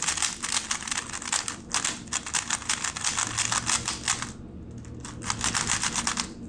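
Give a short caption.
GAN 354 M magnetic 3x3 speedcube being turned fast by hand: rapid runs of plastic clicking and clacking as the layers turn, broken by a few short pauses. The cube is still dry and loose, with no lube in it yet.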